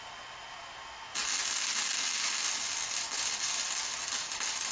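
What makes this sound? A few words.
welder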